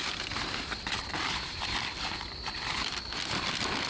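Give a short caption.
Nylon fabric of an MSR Hubba Hubba tent, its coating broken down and sticky, rustling and crinkling as it is pulled out of its stuff sack and handled. Insects drone steadily and high in the background.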